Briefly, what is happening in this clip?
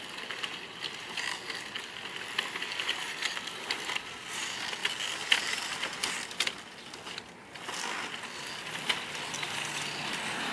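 Giant 3D-printed plastic RC vehicle driving over rough asphalt: its drive whirring, with the clatter and small knocks of plastic parts and wheels on the pavement.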